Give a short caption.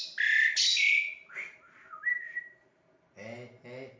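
Javan pied starling (jalak suren) calling: a long run of short whistled, warbling notes broken by several louder, harsh, raspy calls.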